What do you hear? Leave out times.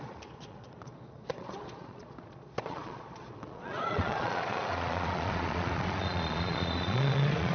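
A tennis rally.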